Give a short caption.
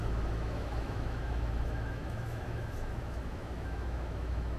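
Steady low rumble of a 1200-type tram creeping along street track beside idling cars.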